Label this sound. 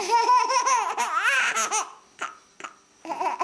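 baby laughter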